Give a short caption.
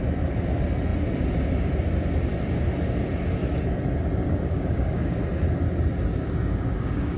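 Steady low rumble of a car driving along a road, engine and tyre noise heard from inside the cabin.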